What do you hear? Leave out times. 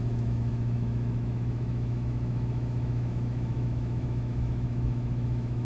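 Truck engine running while driving.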